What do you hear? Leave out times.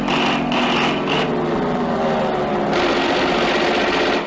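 Propeller-driven warplane engines droning loudly, their pitch sweeping up and down again and again.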